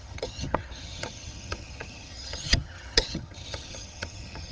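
Steel knife blade drawn across a wet 800-grit Japanese water stone in repeated sharpening strokes, heard as a series of short, irregular scrapes and clicks.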